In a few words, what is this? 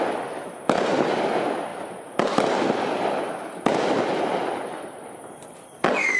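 firework cake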